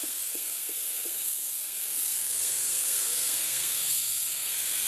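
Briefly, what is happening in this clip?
Compressed-air paint spray gun hissing steadily as it sprays silver paint onto an exhaust-fan frame and motor housing.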